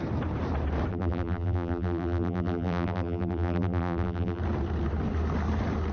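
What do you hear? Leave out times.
Heavy wind buffeting an action camera's microphone on the hull of a Hobie 16 catamaran sailing fast, over a steady rush of water and spray along the hull.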